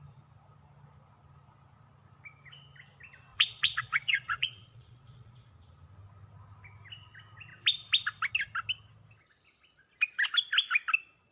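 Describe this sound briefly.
Nok dok taeng songbirds in a decoy trap cage singing.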